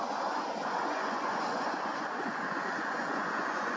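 High-wing single-engine light aircraft landing: a steady rushing engine noise as it flares and settles onto the runway.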